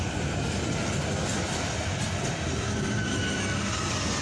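České dráhy InterPanter electric multiple unit (class 661) pulling out of the station past the platform, a steady rumble of wheels on the rails with faint thin tones coming and going.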